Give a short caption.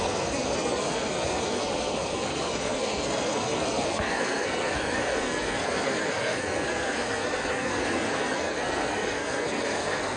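Flood-swollen river rushing and churning through the piers of a road bridge: a steady roar of water.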